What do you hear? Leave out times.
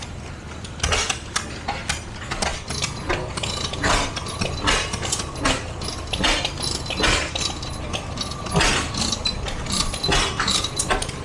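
Antique stationary gas engines running: an irregular series of sharp pops and mechanical clicks over a low steady drone.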